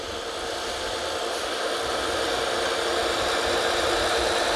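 Drilling rig's engines and pump machinery running with a steady mechanical drone that slowly grows louder.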